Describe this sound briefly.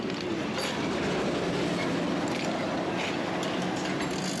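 A heavy vehicle passing on the road close by.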